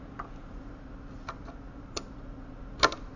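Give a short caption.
Scattered small metallic clicks and taps as screws are backed out of the steel side panel of a 1917 Monroe mechanical calculator and handled.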